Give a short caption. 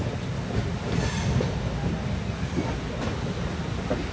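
LHB passenger coach running along the track: a steady low rumble of wheels on rail.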